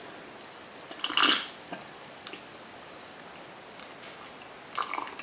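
A person drinking from a glass of iced sparkling water at a meal: one short loud noise about a second in, then a few fainter mouth and swallowing sounds near the end.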